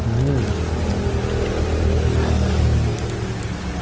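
Steady pattering rustle, like light rain, from a dense mass of farmed crickets crawling over dry banana leaves, with a low rumble underneath.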